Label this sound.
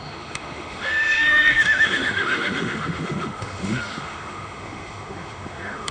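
horse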